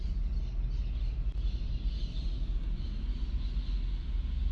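Steady road noise of a car driving, heard from inside the cabin: a low engine and tyre rumble with a hiss above it.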